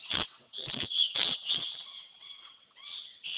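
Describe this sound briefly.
A crowd of lorikeets screeching and chattering.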